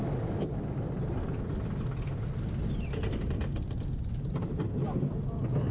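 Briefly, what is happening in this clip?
Amusement ride in motion.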